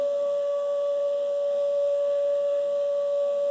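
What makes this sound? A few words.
vacuum cleaner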